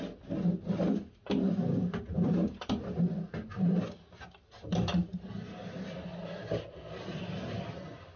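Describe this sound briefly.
Small hand roller rubbed back and forth in repeated strokes over a cork sheet on wet contact adhesive, with a sticky smacking as the cork is pressed down; the smacking shows the glue is still wet and tacky.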